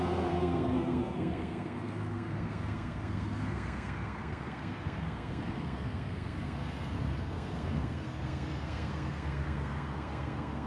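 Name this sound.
jet airliner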